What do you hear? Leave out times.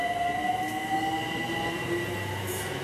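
London Overground Class 378 electric train passing close by and pulling away, its traction motors whining in several tones that rise steadily in pitch as it accelerates.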